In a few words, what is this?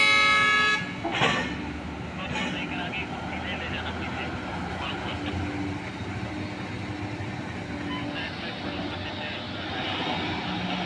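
haul truck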